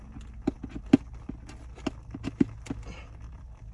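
Irregular small clicks and ticks of a sticker and tape being peeled by hand off a box, the sharpest about a second in, over a low steady hum.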